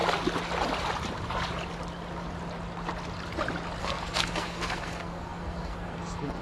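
River water moving and splashing, with a few brief splashes near the start and about four seconds in, over a steady low hum.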